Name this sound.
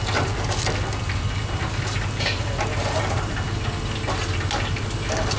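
deep frying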